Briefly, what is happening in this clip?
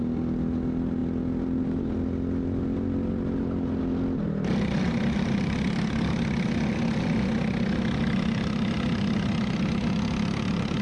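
Kart engines running.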